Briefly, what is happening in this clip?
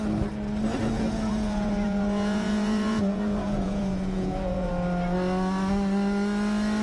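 Renault Clio Williams rally car's 2.0-litre 16-valve four-cylinder engine heard from inside the cockpit, running hard at high revs.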